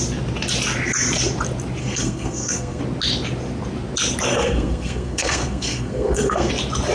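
Close-up eating sounds: wet mouth smacks and chewing, with fingers squishing rice into the pulse (dal) gravy on the plate. Irregular short clicks and smacks.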